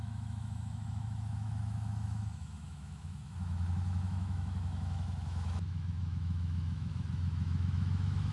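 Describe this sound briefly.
Engines of heavy multi-axle military trucks running as the vehicles move over snow: a steady low drone whose sound changes abruptly several times, with the shots.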